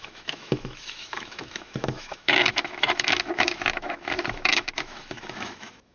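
Brand-new playing cards being gathered up off a table with light taps and slides, then riffle-shuffled: a dense fluttering burst of card edges from about two seconds in that stops suddenly near the end.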